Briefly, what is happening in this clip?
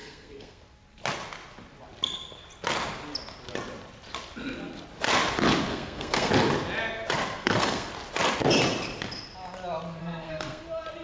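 Badminton rally.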